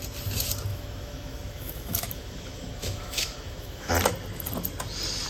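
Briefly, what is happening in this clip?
Peeled taro corms being handled in a plastic colander and put into a steel bowl of salt water: scattered soft knocks and rustles.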